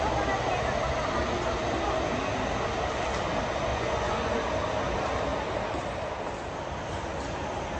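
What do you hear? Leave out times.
A train running through the station, its low rumble gradually fading away.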